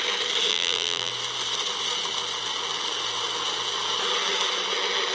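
Electric mixer grinder running steadily at high speed in its juicer jar, blending chopped carrots with cold water; it starts abruptly.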